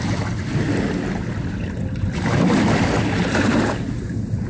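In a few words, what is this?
waves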